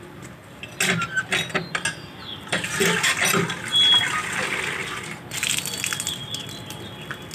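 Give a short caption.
Small birds chirping and calling over quiet outdoor ambience.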